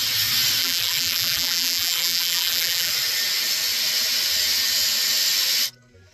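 Dyson Airwrap Multistyler blowing hot air through a curling barrel wound with hair: a steady, loud rush of air that starts abruptly just after the start and cuts off about five and a half seconds in.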